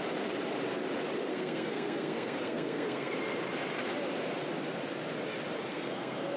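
Steady outdoor rushing background noise, like a continuous wash, with a faint short pitched call near the end.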